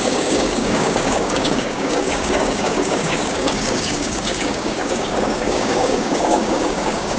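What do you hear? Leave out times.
60-amp plasma cutter torch on a CNC plasma table, cutting sheet metal.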